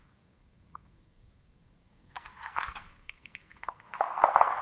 Mont-Saint-Guibert, Belgique - Earthworms eating
On the all-animals-eating collection, this strange recording is about earthworms. These are earthworms eating. There's normally no noise or quite nothing with earthworm, but I was completely atracted to disclose their secret life. So, to succeed, I made a strategy. I buried two adjoined contact microphones in a very packed mold. Around the microphones, I disposed a layer of coffee ground, as I know earthworm love wet and cold coffee ground. It was a trap and a gift to them, in aim to attract them near the microphones. I deposited three nervous earthworm on the summit of a jam jar. I let them dig in the mold. They immediatly plunged near the coffee and eat it. It makes this extremely strange sound.
On this recording, I made no alteration, but in fact I really can't explain why it makes these kind of noises. Perhaps ground small collapses and crushing is a kind of important thing in a earthworm existence.